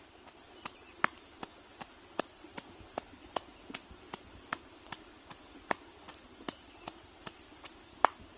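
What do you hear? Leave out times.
Squid skewers grilling over hot coals: a faint, even sizzle.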